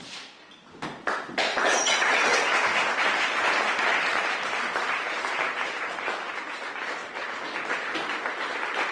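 Small audience applauding: a few scattered claps and knocks at first, then full, steady applause from about one and a half seconds in.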